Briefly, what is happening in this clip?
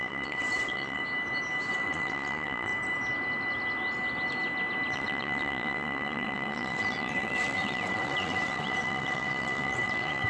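Dutch level-crossing warning bell ringing steadily with a rapid, even ring, over a low background rumble.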